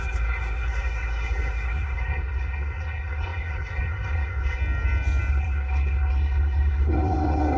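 Approaching diesel freight train led by a CSX locomotive: a low rumble grows louder over a steady high ringing, and about a second before the end the locomotive's horn starts a blast.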